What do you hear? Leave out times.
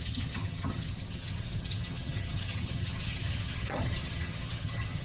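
Sliced garlic and potato fries sizzling as they fry in oil, with a steady hiss. A wooden spatula stirs the fries and knocks against the pan a few times.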